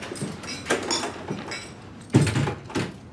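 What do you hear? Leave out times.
Keys and handling noises as someone comes in through an apartment's front door.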